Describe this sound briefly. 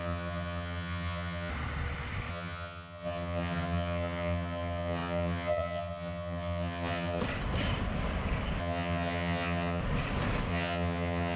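Diesel multiple unit's engine running steadily as the railcar pulls away and fades.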